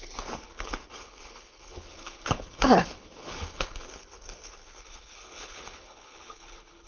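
Bubble wrap crinkling and rustling as it is pulled off a metal wire stand, in many small crackles. A brief falling tone sounds about two and a half seconds in.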